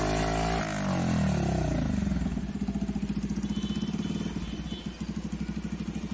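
Yamaha FZ-X's single-cylinder engine breathing through an Akrapovic slip-on silencer with the dB killer removed. It is held at a light rev, drops back about half a second in, and settles to an evenly pulsing idle.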